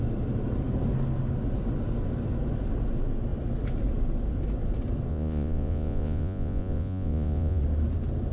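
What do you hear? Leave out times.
Car on the move, heard from inside: a steady low rumble of engine and road noise.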